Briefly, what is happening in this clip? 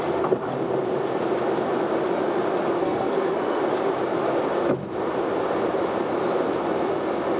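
Steady cockpit noise of a Bombardier Dash 8 Q400 in flight on approach: the drone of its Pratt & Whitney PW150A turboprop engines and propellers mixed with rushing air. A few faint clicks sound over it.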